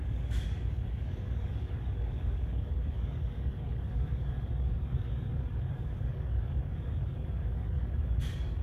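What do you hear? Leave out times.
Steady low rumble of a ferry under way, its engines and hull vibration heard inside a passenger lounge, with a few faint clicks scattered through it.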